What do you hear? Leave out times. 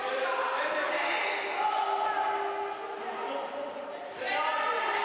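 Basketball game on a wooden sports-hall floor: a ball dribbled and bouncing, sneakers squeaking on the parquet in short steady squeals, and players' calls, all echoing in the large hall.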